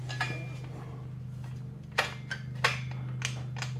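Metal parts being handled as an M8 bolt and plastic spacer are fitted into a table saw's steel bracket: a few sharp clicks and clinks, most of them in the second half, some ringing briefly.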